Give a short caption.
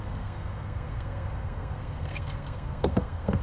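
Steady low hum of a running engine.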